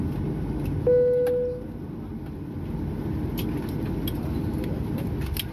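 Steady low rumble inside a parked Boeing 737-800 airliner cabin. About half a second in, a single cabin chime rings and fades within a second. A few faint clicks follow near the end.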